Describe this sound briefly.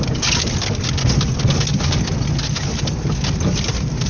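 Lada Niva's four-cylinder engine running steadily with a low drone, heard from inside the cabin while driving slowly over a rough, leaf-strewn forest track, under a dense stream of crackles and knocks from the tyres and the rattling body.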